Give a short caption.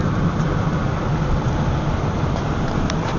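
Steady low rumble of road and engine noise inside a moving Ford Freestyle, heard from the back seat.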